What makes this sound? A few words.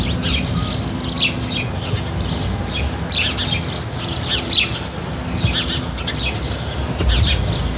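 birds, helicopter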